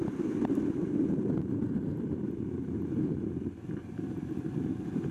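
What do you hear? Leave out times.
Onboard sound of a 2021 Yamaha R1 at track speed: heavy wind rush over the microphone mixed with its crossplane inline-four engine.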